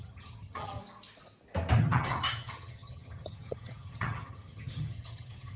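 Dishes and utensils being handled in a kitchen: a loud clatter with a dull knock about two seconds in, then a few light clinks, over water running at the sink.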